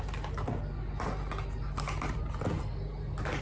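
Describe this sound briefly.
Scattered light clicks and taps of small product boxes and packets being handled and set down.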